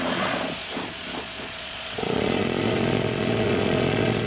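Tornador air-cleaning gun hissing steadily as it blows air at 90 PSI. About two seconds in, the Bostitch pancake compressor's motor kicks on and runs with a steady hum under the hiss, the gun's heavy air use having drawn the tank down. The sound cuts off suddenly near the end.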